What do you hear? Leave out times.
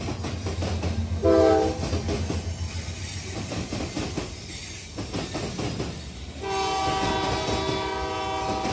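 A CSX freight diesel locomotive's air horn sounds the grade-crossing signal: long, long, short, long. The low engine rumble runs under the first two blasts.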